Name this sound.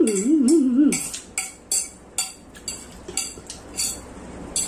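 fork on plate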